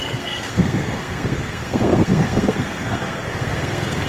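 Steady traffic noise on a wet, jammed road: the running of idling vehicles and a constant hiss, with a louder low burst of noise about two seconds in.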